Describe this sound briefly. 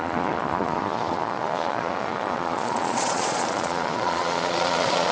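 Oversize heavy-haulage trucks carrying mining dump trucks on multi-axle trailers passing close by on a highway: diesel truck engines with heavy tyre and trailer rumble.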